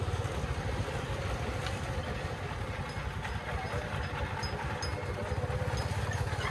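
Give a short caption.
Three-wheeled công nông truck's 24-horsepower single-cylinder diesel engine chugging in a fast, even beat as the loaded truck drives along.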